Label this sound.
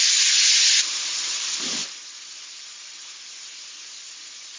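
hiss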